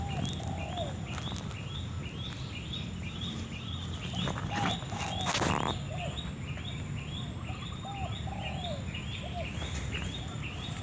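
Outdoor animal calls: a high chirp repeating about three times a second under a lower rising-and-falling call that comes every second or so. Maize leaves rustle briefly against the microphone about halfway through.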